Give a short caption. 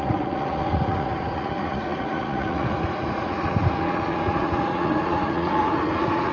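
Sur-Ron X electric dirt bike cruising on pavement: a steady high whine from its electric drive that rises and falls a little with speed, over tyre and wind rumble with occasional bumps.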